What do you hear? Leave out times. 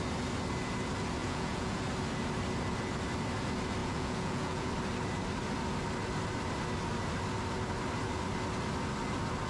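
Combine harvester running steadily while harvesting corn: a constant heavy engine and threshing drone with several held tones over a low rumble.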